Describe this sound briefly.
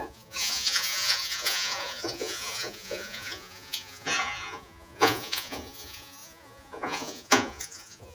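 Slotted metal spatula scraping and clinking against a metal frying pan as a fried egg is loosened and turned, with the egg sizzling in the oil.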